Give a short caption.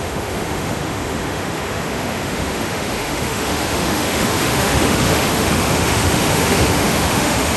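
Ocean surf, waves breaking and washing up the shore in a continuous rush that swells and eases.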